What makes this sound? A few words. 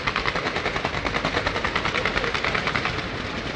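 fireworks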